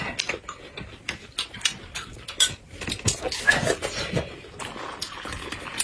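A crisp apple being bitten into and chewed close to the microphone: a string of sharp crunches and wet mouth sounds.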